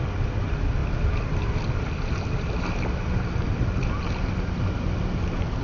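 Sea water lapping and sloshing around a person wading chest-deep, with a steady low wind rumble on the microphone.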